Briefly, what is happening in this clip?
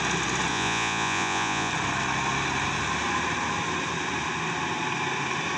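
Kubota farm tractor's diesel engine running steadily under load as it pulls a rotary tiller through wet paddy mud.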